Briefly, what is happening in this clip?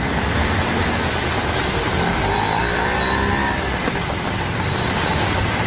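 Heavy rain pouring onto a wet street, a steady hiss, with motor traffic passing through it: auto-rickshaw and bus engines and tyres on standing water.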